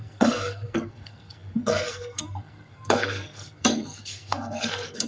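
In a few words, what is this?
spoon stirring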